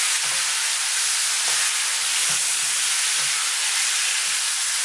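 Chicken drumsticks and seasoning sauce sizzling steadily in hot oil in a frying pan while being stirred with a spatula, with a few faint knocks of the spatula against the pan.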